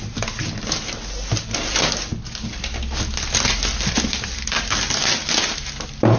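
Clear plastic shrink-wrap film being peeled and pulled off a cardboard box, crinkling and crackling irregularly, with a louder knock about six seconds in.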